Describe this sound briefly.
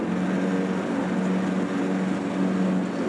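Husqvarna 48-inch zero-turn mower running steadily at a constant engine hum, its deck blades cutting through tall, thick winter rye.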